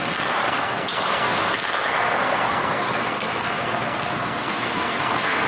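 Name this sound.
ice rink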